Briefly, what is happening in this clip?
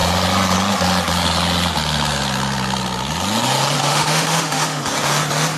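Diesel pickup truck engine revving hard under load in deep mud, its note rising and falling over and over as the wheels spin.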